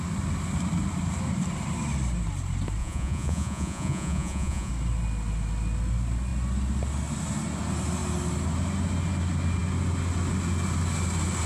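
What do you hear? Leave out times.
Mustang MTL325 compact track loader's diesel engine running under load as the machine pushes dirt. Its low drone shifts in pitch a few times as the load changes.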